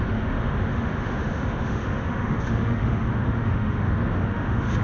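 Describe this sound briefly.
Steady outdoor rushing noise with no speech.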